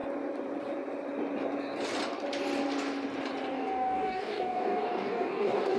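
Berlin U-Bahn HK-series train running, heard from inside the car: a steady motor whine over wheel and track rumble. The rumble grows louder toward the end.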